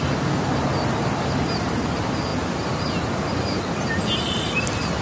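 Steady outdoor ambient hiss with faint, brief bird chirps scattered through it and a small cluster of higher chirps about four seconds in. The sound cuts off suddenly just before the end.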